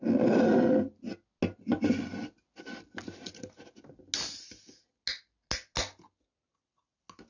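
A glass mug and a drink can scraped and knocked on a wooden table, then the aluminium soda can's ring-pull opened with a hiss of carbonation about four seconds in, followed by a few sharp clicks.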